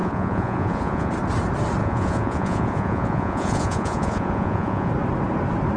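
Steady cabin noise of an Airbus A380 in flight: an even rush of airflow and engine sound. A few light rustles come about one and a half to three and a half seconds in.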